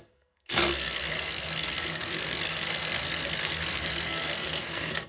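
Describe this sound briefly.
Cordless drill boring into red brick, its motor and bit running in long bursts.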